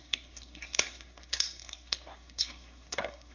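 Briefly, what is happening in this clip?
Crab being eaten by hand: the shell is cracked and picked apart, with crunching and chewing.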